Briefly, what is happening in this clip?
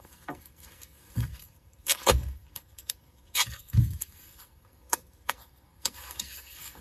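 Scattered knocks, taps and rustles of hands working at a truck camper topper's rear window, fitting foam pipe insulation and Gorilla Tape over its sharp corner.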